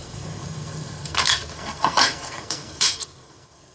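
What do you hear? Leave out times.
Eggs being cracked on the rim of a mixing bowl: a series of sharp taps and shell cracks, a few clustered together.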